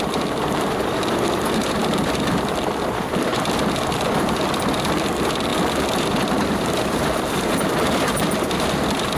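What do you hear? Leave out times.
Inside the cab of a 4x4 driving slowly over a rutted green lane: the engine runs steadily under a constant rumble and rattle from the tyres and body on the rough track.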